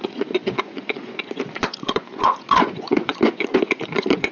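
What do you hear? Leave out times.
Close-miked chewing of crunchy food: dense, irregular runs of sharp cracks and crackles with wet mouth sounds between them.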